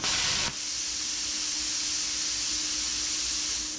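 Bestarc BTC500DP plasma cutter torch triggered in open air. A harsh burst of about half a second as the pilot arc fires, then a steady hiss of compressed air through the torch. The pilot arc shuts off because the torch is not touching grounded metal, so no cutting circuit is made.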